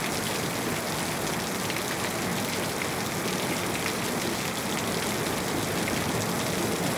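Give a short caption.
Rain falling steadily, an even hiss that does not let up.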